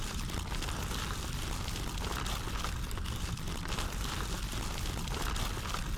Sound effects > Natural elements and explosions
rock avalanche w rumbling sound 01092026
rock falling avalanche with added rumble sound. can be used for superhero crashing, creatures digging in, or earth bending sounds.
avalanche, avatar, brick, collapse, collapsing, debris, deep, destruction, earth, earthquake, elemental, fall, falling, huge, movement, natural-disaster, nature, quake, rock, rubbish, rubble, rumble, rumbling, stone